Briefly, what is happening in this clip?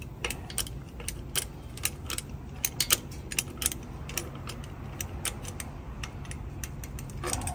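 Light, irregular metallic clicks and clinks of hand tools and wheel hardware as a technician works at a semi-trailer wheel hub, over a steady low hum.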